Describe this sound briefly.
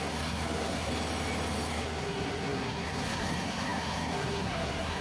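TimberKing 2020 portable bandsaw mill running steadily, its engine and Kenne-SAW band blade sawing a slab off a log.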